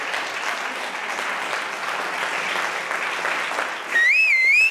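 Audience applauding. The clapping dies away about four seconds in, and one loud, high whistle wavers up and down in pitch for under a second.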